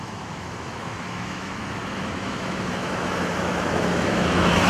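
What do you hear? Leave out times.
A vehicle passing by on a snowy road.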